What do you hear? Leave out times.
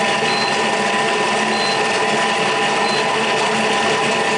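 Thermomix food processor's motor running steadily as it stirs crepe batter: a steady whine made of several even tones.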